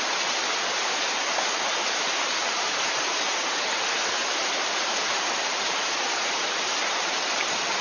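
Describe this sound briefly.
Steady rain falling on foliage, an even hiss without pauses.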